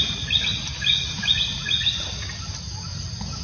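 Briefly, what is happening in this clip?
Forest ambience: a bird calls in four bursts of rapid chirps, with a few short falling whistles in between, over a steady high insect drone.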